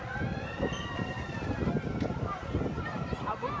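Amusement park ride car running with a steady low rumble. Over it, in the first couple of seconds, comes a long wail that rises and then falls.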